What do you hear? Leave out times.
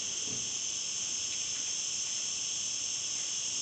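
A steady, high-pitched insect chorus.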